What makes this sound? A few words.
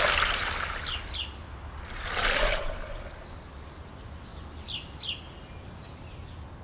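water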